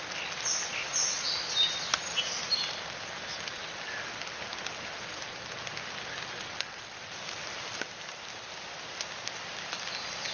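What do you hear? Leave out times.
Steady rain falling on leaves and grass: an even hiss.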